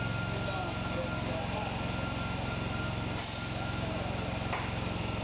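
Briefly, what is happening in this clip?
LP-gas-powered hydraulic mold change cart running steadily as its hydraulic lift raises a loaded platform.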